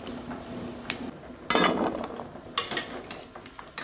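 Steel wire strainer ladle scooping boiled potato cubes out of a steel pot and tipping them onto a steel plate, with a few short metal clinks and clatters about two, three and four seconds in.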